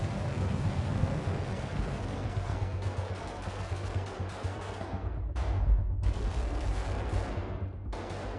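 Rapid rifle fire: many shots in fast, overlapping strings, with short breaks about five and a half and eight seconds in.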